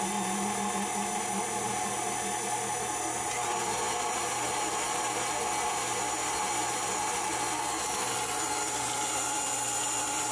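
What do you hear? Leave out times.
KitchenAid Artisan stand mixer running steadily with a motor hum and whine, its beater mixing muffin batter.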